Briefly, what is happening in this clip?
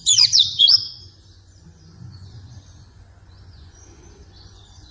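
White-eyes (pleci) twittering in rapid, high-pitched chirpy phrases.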